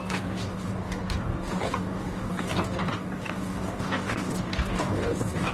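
Room tone with no speech: a steady low hum under scattered light clicks and rustles at irregular intervals.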